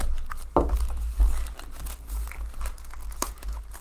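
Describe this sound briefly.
Wrappers of 2014-15 Upper Deck Series 1 hockey card packs being torn open and crinkled by hand, in short irregular rasps, with dull handling bumps.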